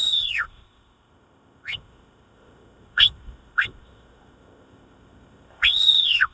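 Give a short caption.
A sheepdog handler's whistle commands to a working sheepdog: about twenty separate sharp notes with gaps between them, some quick upward flicks and others longer notes that rise and fall.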